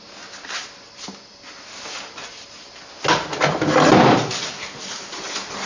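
A drawer yanked open and rummaged through. A few faint clicks come first, then about halfway through a loud clatter and knock, followed by a softer rattle that cuts off suddenly near the end.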